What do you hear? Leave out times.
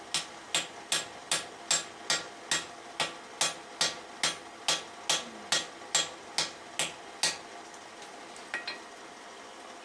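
Hand hammer forging a glowing wrought-iron hammer head held in tongs on the anvil.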